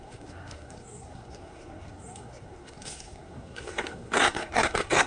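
Kosher salt and black pepper being applied to raw beef ribs: a rapid run of short, sharp strokes, about four a second, starting about three and a half seconds in after near quiet.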